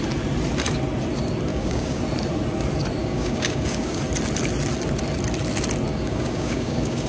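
Steady low background hum and hiss, with a few faint, short clicks of small parts being handled.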